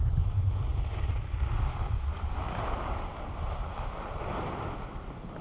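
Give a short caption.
Wind buffeting the microphone while skiing downhill, over the hiss of skis sliding on packed snow.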